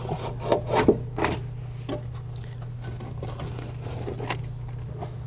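A hand blade slicing through headliner material and the material rustling as the excess is trimmed off, in irregular short rasping strokes, the loudest about a half to one and a half seconds in.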